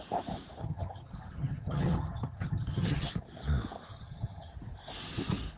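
Logs in plastic sacks being shifted in a car: crinkling plastic, a few soft knocks, and short breathy exhalations from the effort of lifting.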